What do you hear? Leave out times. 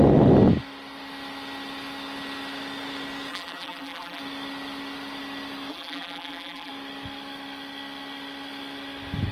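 Small battery-powered Nishika Mr. Cool 007 rechargeable desk fan running with a steady motor hum.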